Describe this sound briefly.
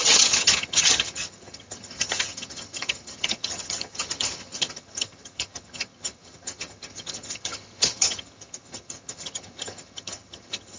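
Wirehaired miniature dachshund puppies eating raw minced meat from a plate: a busy run of small wet smacking, licking and chewing clicks.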